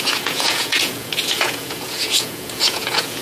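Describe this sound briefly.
Paper pages of a disc-bound scrapbook being turned and handled: irregular rustles of paper with scattered sharp clicks as the pages move on the binding discs.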